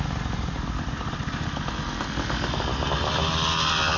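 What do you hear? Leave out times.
Twin-shock trials motorcycle engine running at low speed, its throttle blipped in short wavering revs.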